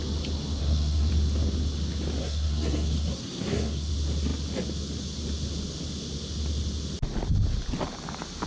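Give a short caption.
Assembly of a Helinox cot tent on gravel: scattered light clicks and rustles as the frame's legs are fitted, over a steady low rumble of wind on the microphone.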